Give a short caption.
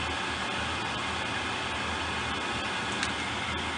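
Worcester Bosch 24i condensing gas boiler running, a steady rushing hum of its fan and burner while its leaking heat exchanger sends water out through the condensate trap.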